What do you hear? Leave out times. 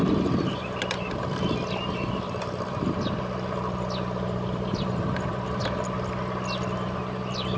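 Engine of a small homemade farm truck running steadily as it pulls a heavy load of rice sacks.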